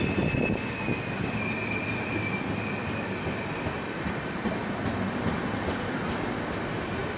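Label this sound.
train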